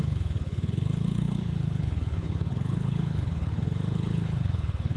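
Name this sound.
motorcycle engine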